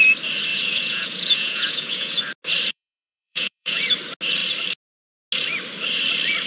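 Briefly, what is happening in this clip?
Birds chirping and calling in short rising and falling notes over steady outdoor background noise, with the sound cutting out to silence again and again in brief gaps, the dropouts of a choppy live-cam stream.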